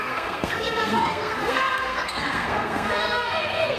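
A handball bouncing on a sports-hall floor amid children's shouts and voices, echoing in the large hall.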